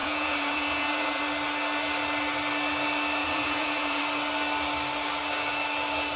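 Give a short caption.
Handheld hot-air blower running steadily, a constant rush of air with a steady whine over it.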